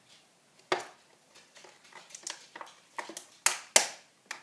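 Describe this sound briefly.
Thin clear plastic food tub being handled and pried open, its lid and sides crackling and popping in irregular sharp bursts.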